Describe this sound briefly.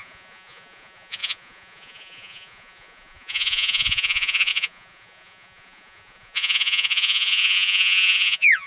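Common iora calling.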